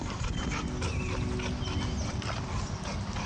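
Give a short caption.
Footsteps on sand and sticks as a hiker and his dogs move along, with a dog's short whines.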